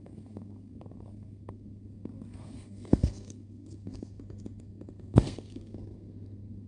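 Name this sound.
room tone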